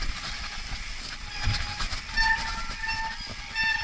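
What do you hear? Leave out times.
Mountain bike descending a leaf-covered dirt trail: tyres rumbling over the ground with knocks and rattles, wind on the camera, and a steady high-pitched whine from the bike that breaks off and comes back.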